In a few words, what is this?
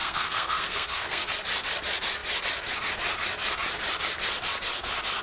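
sandpaper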